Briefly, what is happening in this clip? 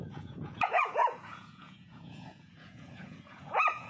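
Dogs (a German shepherd, a black Labrador and a Rottweiler puppy) play-fighting in a tug-of-war: low growling runs underneath, broken by short sharp barks in four bouts.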